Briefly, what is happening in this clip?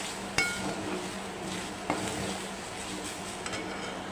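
Perforated metal spatula stirring and scraping grated coconut being sautéed in a metal pan, with a steady scraping.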